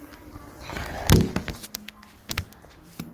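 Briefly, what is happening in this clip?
Handling noise from the camera being grabbed and bumped: a string of sharp knocks and thumps.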